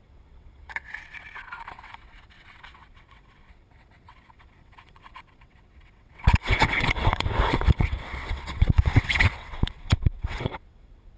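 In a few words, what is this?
camera rustling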